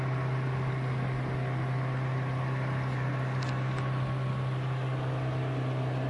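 Boat engine running steadily while under way: a constant low drone with a few steady higher tones above it, its pitch holding even throughout.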